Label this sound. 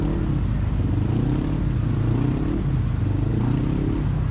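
UTV engine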